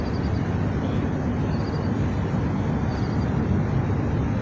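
A steady low outdoor rumble, like wind on the microphone mixed with distant traffic. A faint high trill of quick chirps comes and goes every second or two.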